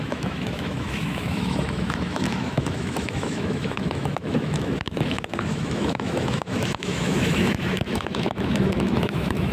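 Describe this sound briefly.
A vehicle riding along a rain-soaked road: a steady low engine drone under road and wind noise, with many small clicks of raindrops hitting the microphone.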